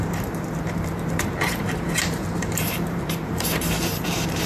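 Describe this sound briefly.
Small metallic clicks and scrapes of a ring spanner being fitted onto and worked on a rim brake arm's pivot bolt.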